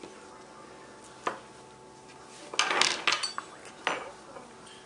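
A kitchen knife knocking on a plastic cutting board while slicing a banana. There is a single sharp tap about one and a half seconds in, then a quick cluster of knocks around three seconds, and another near four seconds.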